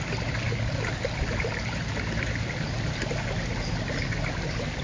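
Soft, steady outdoor ambience by a pond: an even hiss with faint scattered ticks and a low hum underneath.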